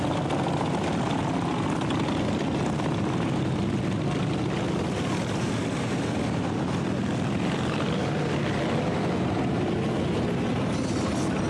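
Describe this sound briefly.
A large pack of motorcycles riding by, many engines running together in a continuous loud drone, with single engines rising and falling in pitch as they pass.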